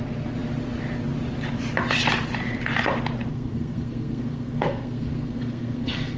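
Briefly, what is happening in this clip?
Disposable aluminium foil pan clicking and crinkling a few times as it is handled while whipped topping is spread over it by hand, with a steady low hum underneath.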